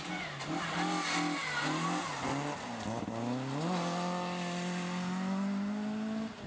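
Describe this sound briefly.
Volvo rally cars at speed on a gravel stage, passing one after another. Their engines rev hard, the pitch climbing and dropping again and again, with some tyre squeal.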